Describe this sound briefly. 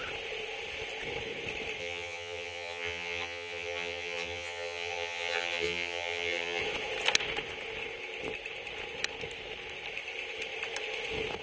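Rain and wind on the camera's housing.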